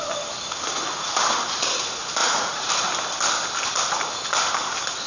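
Footsteps on a hard floor, a sharp click about every half second, starting about a second in.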